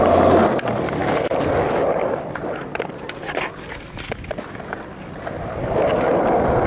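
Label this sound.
skateboard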